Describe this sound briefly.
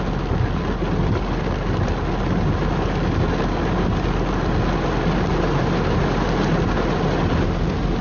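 Heavy tropical downpour drumming on a car's roof and windshield, heard from inside the cabin as a steady, dense hiss.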